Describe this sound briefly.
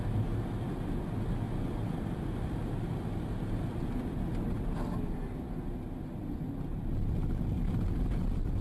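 Steady rumble of tyre and wind noise from a moving car, picked up by a dashcam microphone inside the cabin.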